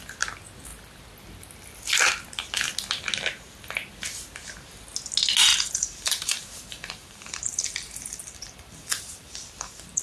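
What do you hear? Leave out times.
Crunchy slime squeezed out of a plastic piping bag: soft, irregular crackling and squishing.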